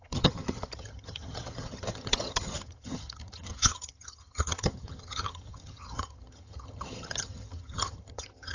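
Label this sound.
chewing chips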